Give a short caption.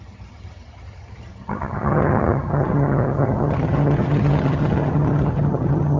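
Thunder.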